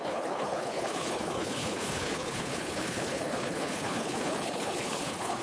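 Surf washing in over a pebble beach: a steady rush of breaking waves and foam running over the stones.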